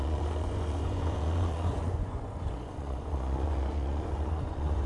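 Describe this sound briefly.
Yamaha Ténéré 250's single-cylinder engine heard from on board while riding a dirt road.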